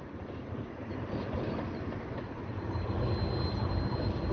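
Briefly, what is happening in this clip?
Heritage diesel locomotives hauling passenger coaches: wheels clattering over the rail joints with engine noise for most of the first two-thirds. There is a sharp thump.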